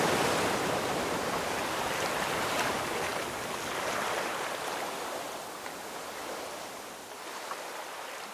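Ocean surf washing in a steady hiss with a faint fizz, slowly fading out.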